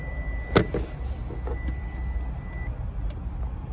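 Power Probe ECT3000 receiver sounding a steady high-pitched tone as it picks up the tracing signal on the wheel-speed-sensor wire; the tone cuts off suddenly about three seconds in. A sharp click about three quarters of a second in, over a low steady hum.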